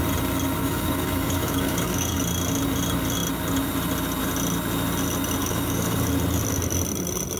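Philips electric hand mixer running steadily, its beaters whipping cream in a glass jug, with a constant motor whine.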